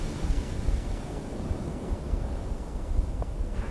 Kilkeel Beach
Really close to the waves